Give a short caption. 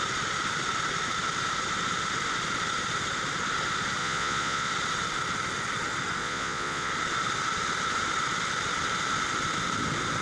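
Vertical band saw running as small wooden blocks are fed through its blade. It makes a steady high whine over the rough noise of the cut.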